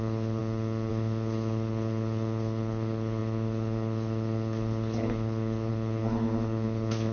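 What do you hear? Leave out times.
Steady electrical mains hum, a low buzzing drone.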